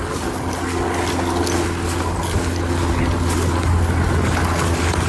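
Electric mountain bike rolling fast down a dirt trail: wind buffeting the microphone over a steady tyre rumble, with a faint steady hum for a couple of seconds and a few sharp rattles over bumps near the end.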